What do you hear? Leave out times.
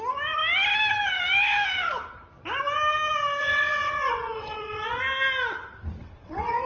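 A cat yowling at another cat in a standoff: about five long, drawn-out, wavering caterwauls with short breaks between them, a threat display.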